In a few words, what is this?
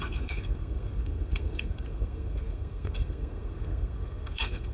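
glass bottle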